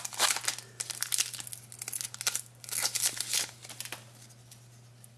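Plastic wrapper of a trading-card pack being torn open and crinkled by hand: dense crackling for about four seconds, dying away near the end.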